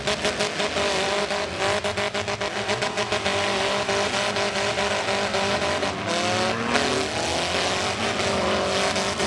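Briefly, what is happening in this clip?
Several four-cylinder demolition derby cars revving hard as they drive and ram one another, many engine pitches rising and falling at once over a constant din.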